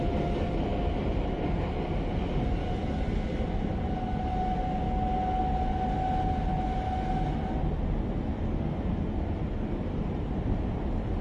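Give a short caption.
Inside an MI84 RER B electric train on the move: the traction motors whine, the pitch rising slowly and steadily as the train accelerates.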